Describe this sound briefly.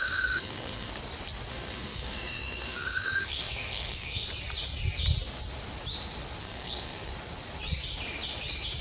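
Outdoor insect and bird ambience: a steady high insect whine, with a bird repeating short falling chirps in long runs.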